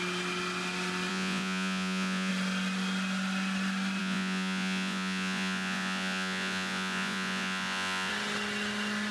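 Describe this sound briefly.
Ford Puma 1.7 VCT four-cylinder engine running at high revs on a chassis dyno's rollers, its pitch climbing slowly and steadily.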